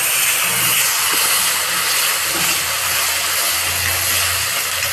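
Tomato purée sizzling and bubbling in hot oil in an iron kadhai as a steady hiss, with a spoon stirring it.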